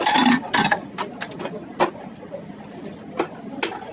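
Aluminium pressure cooker lid being fitted and closed: a short scrape of metal on metal near the start, then a scattering of light clicks and knocks as the lid is seated and locked.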